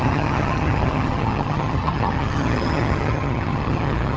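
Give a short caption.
Steady street traffic noise of road vehicles passing a tram crossing.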